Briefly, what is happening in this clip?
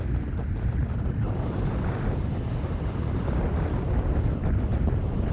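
Steady rush of wind over the microphone of a camera carried by a skier going down a groomed piste, mixed with the hiss of skis sliding on the snow.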